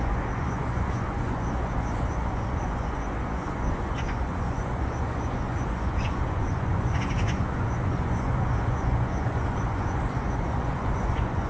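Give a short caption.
Crickets chirping in a fast, even, continuous pulse over a steady low rumble of distant highway traffic, with a few short high chirps here and there.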